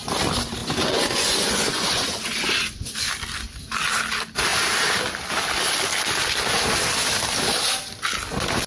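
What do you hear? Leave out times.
Hands scooping and working loose potting soil of humus and manure in a plastic basin, a continuous gritty rustling and scraping.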